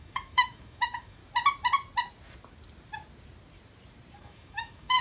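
Squeaker inside a plush dog toy squeaking as a cattle dog chews it: a quick run of short high squeaks over the first two seconds, a single one about three seconds in, and another cluster near the end.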